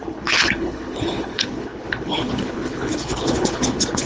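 Hands scooping and pressing a chicken piece into a bowl of seasoned flour: faint dry scratching and rustling. There is one louder brush about half a second in, and quick scratchy strokes through the second half.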